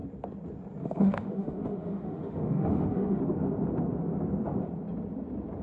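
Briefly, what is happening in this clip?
Kintetsu electric train running on the rails, heard from inside the driver's cab.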